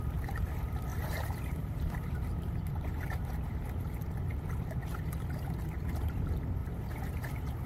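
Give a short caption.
Steady low rumble of wind buffeting the microphone and river water at the shoreline, with a few faint clicks.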